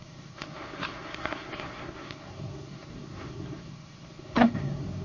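Rustling and small clicks of something being handled, then one sharp knock about four and a half seconds in, over a steady electrical hum.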